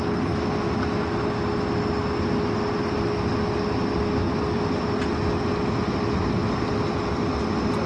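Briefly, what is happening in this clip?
Airbus A220-300 cabin noise while the airliner taxis: a steady rumble of the engines and airflow, with a steady mid-pitched hum and a faint high whine running through it.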